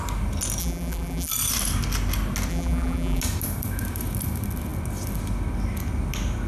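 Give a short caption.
Plastic Lego bricks clicking and snapping as they are pulled apart and handled, with small pieces clattering onto a tiled floor. The clicks come irregularly, one at a time or in quick clusters.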